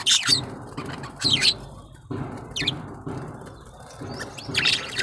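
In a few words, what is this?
budgerigar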